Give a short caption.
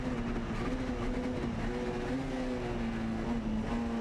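Citroen Saxo A6 rally car's 1.6-litre four-cylinder engine at full throttle, heard from inside the cabin.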